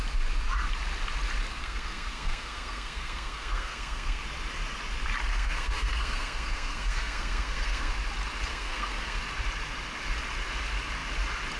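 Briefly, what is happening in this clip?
Whitewater of a river in flood rushing steadily, with a low rumble of water and wind buffeting the microphone.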